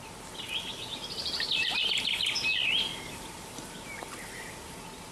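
A songbird singing a fast, trilling phrase for about two and a half seconds, starting just under half a second in, with a single faint chirp a little later, over steady outdoor background hiss.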